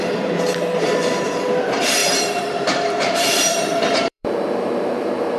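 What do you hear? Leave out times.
Railway sounds in short clips cut together.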